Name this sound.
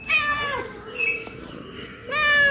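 cat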